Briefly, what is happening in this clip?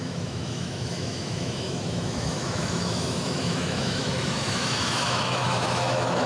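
Twin turboprop engines and propellers of an ATR 72 airliner running as it taxis in, a steady propeller drone with a high turbine whine.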